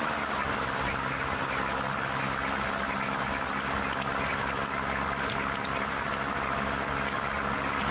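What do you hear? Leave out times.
A passenger train running along the track, heard from a carriage window: a steady rush of wind and rolling wheels over the low hum of the diesel locomotive.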